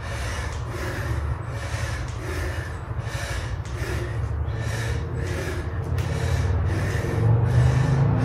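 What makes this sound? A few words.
breathing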